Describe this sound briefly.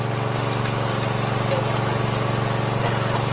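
Small engine running steadily at one speed, driving the water pump that feeds the drill pipe during hand-drilled borehole work.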